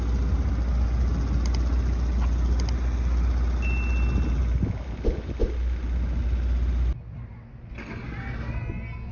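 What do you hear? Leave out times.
Road traffic noise with a steady low rumble.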